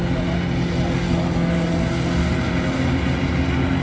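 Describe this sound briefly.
Small 4x4's engine revving hard in deep mud.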